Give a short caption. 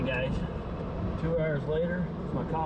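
Wind buffeting the microphone in gusts over surf breaking on a beach.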